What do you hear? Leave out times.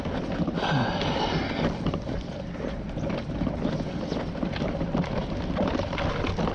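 Footsteps walking on a paved sidewalk.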